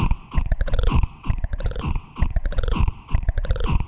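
Minimal techno breakdown without the kick drum: a dense run of crunchy, clicking glitch percussion with a swept filter effect, in a pattern that repeats about once a second.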